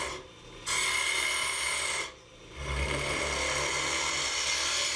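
Easy Wood Tools round #1 carbide hollower cutting into spinning maple burl on a wood lathe: a steady cutting noise of shavings coming off, broken twice briefly, about half a second in and again a little after two seconds, as the tool lifts off the wood.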